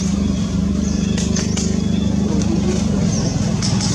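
A steady low motor hum, like an idling engine, with a few short high chirps over it about one and a half seconds in and again near the end.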